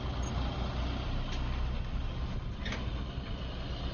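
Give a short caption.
Diesel engines of a JCB 3DX backhoe loader and a John Deere tractor running.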